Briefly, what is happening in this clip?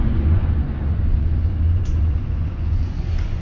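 Steady low rumble inside a moving Sarajevo cable car gondola during the ride.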